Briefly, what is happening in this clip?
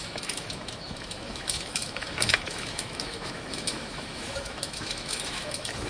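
Metal buckles and carabiners on via ferrata climbing harnesses clinking and clicking irregularly as the harnesses are put on and tightened.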